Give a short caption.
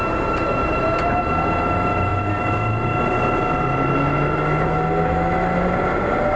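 Seibu 9000 series electric train pulling away. After a couple of knocks, the traction motors whine in several tones rising steadily in pitch as it accelerates.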